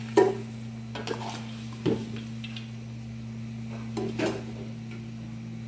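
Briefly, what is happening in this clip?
A metal ladle scraping and knocking against an aluminium caldero as goat stew is scooped out and poured into a pressure cooker.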